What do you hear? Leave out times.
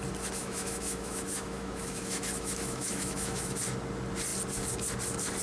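Theory11 Union paper playing cards sliding and rubbing against each other as they are spread between the hands, with many light, quick ticks and a scratchy rustle throughout. A steady low hum runs underneath.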